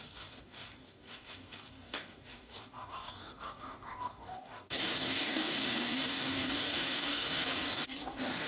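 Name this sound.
toothbrush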